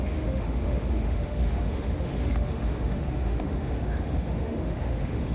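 Outdoor crowd ambience: scattered voices of many people walking about, under a steady low rumble of wind on the microphone.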